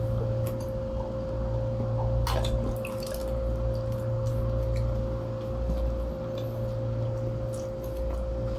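Wet mouth clicks and smacks of people chewing pizza, scattered through, the sharpest about two and a half seconds in, over a steady low hum with a thin constant tone.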